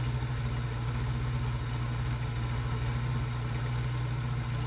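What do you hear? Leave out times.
MerCruiser sterndrive boat engine idling smoothly and steadily, run out of the water on a flush hose.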